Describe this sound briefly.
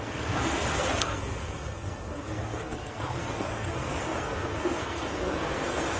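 Small waves breaking and washing up onto a sandy shore, with wind rumbling on the microphone.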